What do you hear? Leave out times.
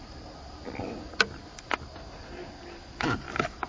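Steady high-pitched chorus of night insects.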